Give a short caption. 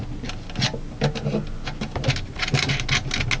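Hard plastic parts clicking, scraping and rattling as a 3D-printed plastic clamp piece is worked by hand onto a ring light's mount.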